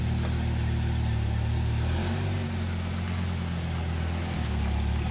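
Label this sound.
car engine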